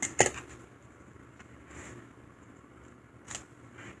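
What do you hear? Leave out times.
A handful of sharp, short plastic clicks and taps, with quiet between them, as a stamp ink pad in its plastic case and a clear acrylic stamp block are handled and set down on the desk.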